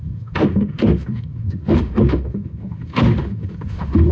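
Small waves slapping against the plywood hull of an anchored sailing skiff: about six sharp, irregular slaps in four seconds.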